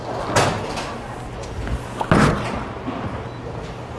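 A bowling ball lands on the wooden lane at release with a single sharp, loud thud a little over two seconds in, followed by a faint rumble as it rolls away.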